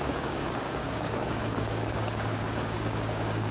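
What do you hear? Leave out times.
Steady rain falling and pattering on a fabric tent canopy overhead, with a low steady hum underneath.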